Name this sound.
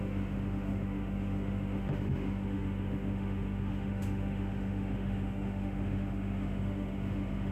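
kitten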